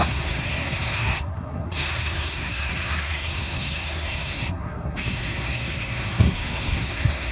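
Aerosol spray paint can hissing as paint is sprayed onto tree bark, in three long bursts with two short breaks, about one and a half and five seconds in.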